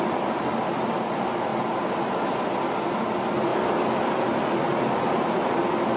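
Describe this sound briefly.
Rice mill machinery running steadily, with rice grain streaming over belts and pouring through the chutes: a continuous, even machine noise with a rushing hiss.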